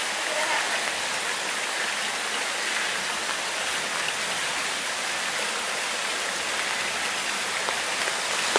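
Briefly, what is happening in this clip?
Steady rain falling on leaves and into a puddle, an even hiss.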